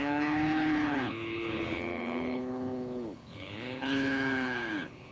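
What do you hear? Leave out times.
An animal calling over and over.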